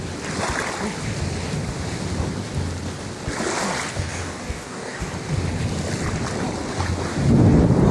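Wind buffeting the microphone over a steady rush of water, with a stronger gust about seven seconds in.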